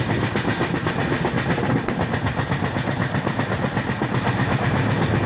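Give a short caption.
Double-decker express train running at high speed, heard from aboard: a steady loud rumble of wheels on rails with a light clickety-clack.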